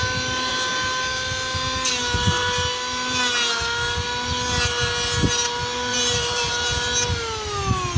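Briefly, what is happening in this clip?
Power tool motor running with a steady whine and a rough rattle underneath.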